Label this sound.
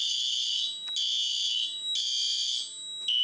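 fire alarm horn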